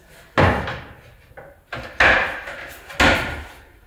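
Wooden laminate overhead kitchen cabinet doors being pushed shut one after another, each closing with a sharp knock, about four times roughly a second apart.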